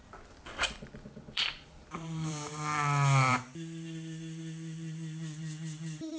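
Two clicks of the Marathon-III micromotor's rocker switches, then the micromotor rotary tool running with a pitched whine as a mounted abrasive point grinds a watch case; the whine is loudest and slides in pitch at first, then steadies, and steps up in pitch near the end.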